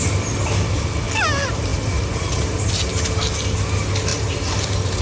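A baby macaque gives a short call that slides down in pitch, about one and a half seconds in, with a fainter high squeak just before it. A few faint clicks follow over a steady low hum.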